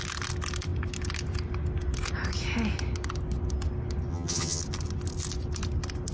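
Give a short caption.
Blind-box toy packaging being opened by hand: a run of quick crinkling and tearing crackles.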